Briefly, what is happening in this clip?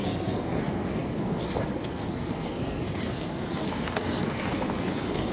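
Steady rush of river water flowing and lapping along a muddy bank.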